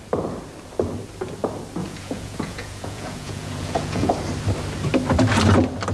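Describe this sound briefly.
Footsteps and irregular knocks of people moving through a room.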